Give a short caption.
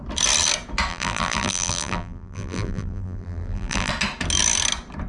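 Socket ratchet wrench clicking as it turns a garage door's torsion-spring winding unit, in several short bursts of rapid clicks with pauses between strokes: the spring is being wound up to tension, turn by turn.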